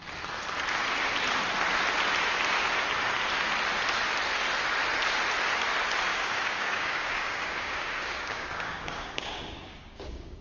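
Audience applauding in a small concert hall. The applause breaks out right at the start, holds steady, then thins to a few scattered claps and dies away near the end.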